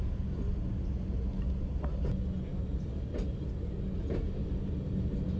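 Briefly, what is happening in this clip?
Passenger train running on the rails, heard from an open coach window: a steady low rumble of the wheels and running gear under a constant hum, with scattered short clicks.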